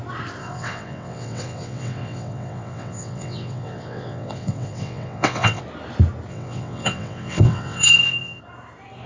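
A kitchen knife and a porcelain cup give several light knocks and clinks in the second half, ending about seven and a half seconds in with one sharp, ringing clink of metal on porcelain. A faint low hum runs underneath.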